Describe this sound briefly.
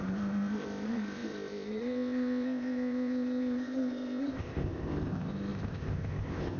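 Yamaha snowmobile engine running under way.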